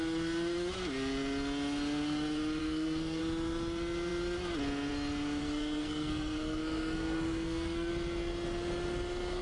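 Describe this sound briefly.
Rieju MRT 50's two-stroke 50 cc engine running on the move, with wind noise on the microphone.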